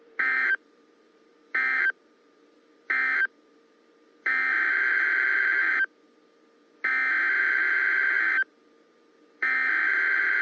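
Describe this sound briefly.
NOAA Weather Radio Emergency Alert System data tones. Three short screeching bursts of SAME code.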